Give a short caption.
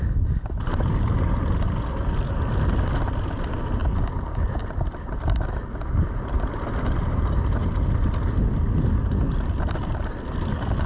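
Mountain bike riding fast down a dirt trail: heavy wind buffeting the bike-mounted camera's microphone over the rolling of knobby tyres on packed dirt.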